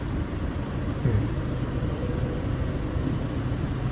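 Low, steady rumble of a vintage electric railcar rolling across a level crossing, heard from inside a waiting car, briefly a little louder about a second in.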